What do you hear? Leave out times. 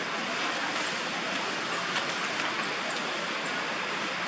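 Steady outdoor background hiss in a forest.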